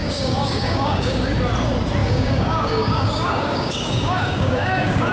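Sneakers squeaking on a hardwood basketball court, many short chirps coming in quick succession as players change direction, with a basketball bouncing and hitting the floor among them, in a large gym.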